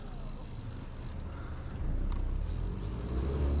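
Outdoor riding noise from a camera on a moving bicycle: low wind rumble and road noise that swell about halfway through, with a car driving close by. A brief high-pitched chirp comes near the end.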